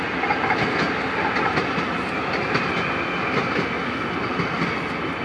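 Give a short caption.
A train rolling through a station yard, heard from aboard: a steady running rumble with scattered clicks of the wheels over rail joints.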